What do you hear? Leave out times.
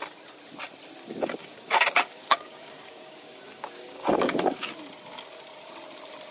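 Metal hand tools and lathe parts being handled on a small bench metal lathe.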